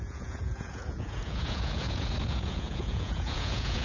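Wind buffeting the microphone of a camera moving down a ski slope: a loud, steady low rumble with a rushing hiss above it.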